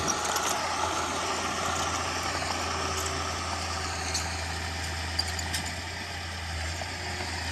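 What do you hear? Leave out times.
Heavy diesel earthmoving machinery running with a steady low drone.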